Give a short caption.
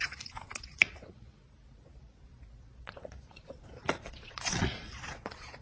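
A dog chewing and crunching something small.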